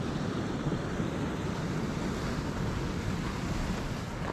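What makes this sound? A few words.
footsteps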